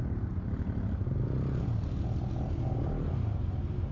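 Suzuki GSX-S150 single-cylinder motorcycle engine running steadily while riding, with wind and tyre noise on a wet, flooding road. The rider suspects water has got into the engine.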